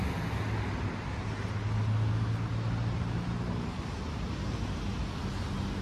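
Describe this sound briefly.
Road traffic: car engines and tyres running past in a steady wash.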